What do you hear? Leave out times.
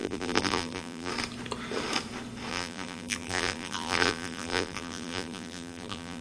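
Close-up crunching and chewing of humidifier frost chunks in the mouth: irregular crisp, crackly crunches.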